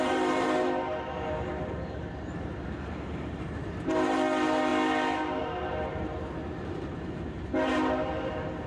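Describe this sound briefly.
Union Pacific coal train locomotives rumbling along with wheels clicking over the rails.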